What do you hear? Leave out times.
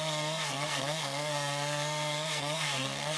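Petrol chainsaw running under load, cutting lengthwise along a log; the engine note keeps wavering up and down as the chain bites into the wood and recovers.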